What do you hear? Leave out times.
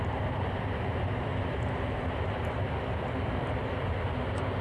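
Douglas DC-8-72's four CFM56 turbofan engines at takeoff power as the jet accelerates down the runway. The engines run with a steady rush that grows louder.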